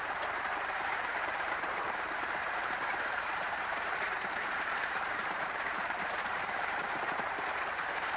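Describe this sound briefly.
Miniature 15-inch gauge steam locomotive, RH&DR No.5 Hercules (a 4-8-2), running along the line.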